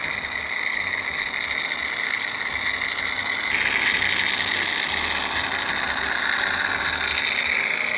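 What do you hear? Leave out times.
Freewing radial engine sound module playing a simulated radial piston engine running at idle through the model's onboard speaker.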